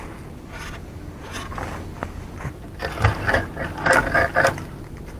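Footsteps rustling and crunching through dry fallen leaves, faint at first, then a quick run of louder crunches from about two and a half to four and a half seconds in.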